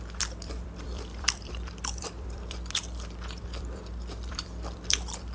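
Close-miked chewing of a fried chicken nugget: irregular crunches and sharp clicks from the mouth, over a steady low hum.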